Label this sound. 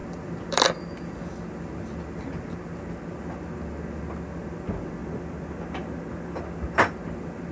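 knock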